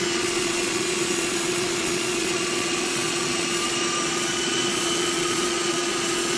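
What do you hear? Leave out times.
Rotovac rotary carpet extractor running over carpet: a steady rush of suction with a constant hum and a few high whines that drift slightly in pitch.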